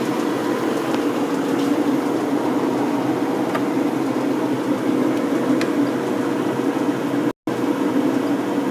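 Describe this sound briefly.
American Pacemaker engine lathe running steadily with its lead screw engaged, the carriage travelling under power feed: an even mechanical hum of spindle and gearing with a few faint steady tones.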